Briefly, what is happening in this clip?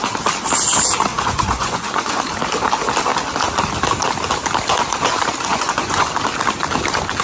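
A ridden horse's hooves clip-clopping fast and evenly on a paved road, a rapid steady patter of hoofbeats heard from the saddle.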